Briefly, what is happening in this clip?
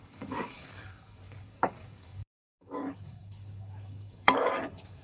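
A spatula scraping thick halwa out of a non-stick kadhai into a ceramic bowl: scattered scrapes and a few sharp taps of the spatula against the pan and bowl.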